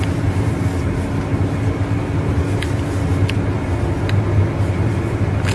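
Steady engine and tyre hum heard inside a vehicle driving on a snow-covered road, with a few light clicks and a brief louder rush of noise just before the end.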